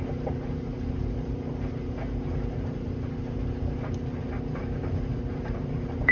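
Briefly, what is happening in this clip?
TFT EAS 940A encoder sending an Emergency Alert System Required Monthly Test.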